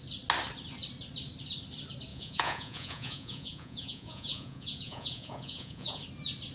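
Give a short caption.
Birds chirping rapidly and without pause, high-pitched.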